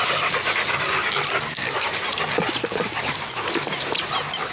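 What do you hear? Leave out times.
Dog panting, with a few scattered knocks.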